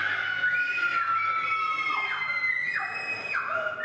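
High-pitched wailing cries from a woman's voice, held long notes that slide up and down between pitches, at times two voices at once.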